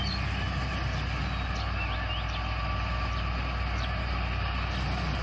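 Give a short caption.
Distant Caterpillar 140K motor grader's diesel engine running with a steady low drone as the machine travels along the road, with small birds chirping now and then.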